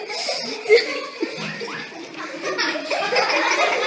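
Students laughing and chuckling, with some chatter mixed in, the laughter swelling in the second half.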